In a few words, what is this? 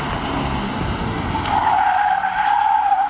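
car tyres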